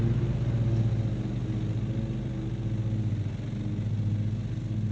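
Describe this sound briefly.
Ride-on lawn mower's engine running steadily under load while cutting tall, overgrown grass.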